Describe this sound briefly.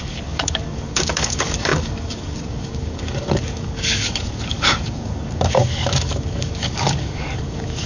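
Fired clay cookware being handled on a mud-brick hearth: light clinks, knocks and short scrapes scattered throughout.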